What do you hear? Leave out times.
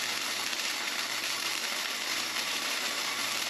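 Self-shielded flux-core arc welding with .030 Matheson wire.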